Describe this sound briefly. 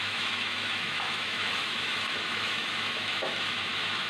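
Onions and dried ribbonfish (churi shutki) sizzling steadily in hot oil in a nonstick pan, stirred with a wooden spatula that gives a few faint knocks against the pan.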